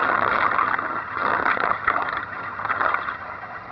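Footsteps and brush swishing against clothing as someone walks through forest undergrowth, with a few short sharp crackles of twigs and vegetation.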